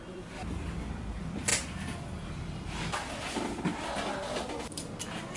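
Scattered sharp clicks and light knocks with some rustling, from hands handling a motorcycle's handlebar controls and gear; the clicks bunch together near the end.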